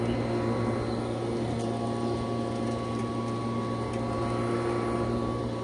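1986 Kirby Heritage II upright vacuum running with a steady motor hum as it is pushed over a rug. A few faint crackles come as scattered debris is sucked up through the machine.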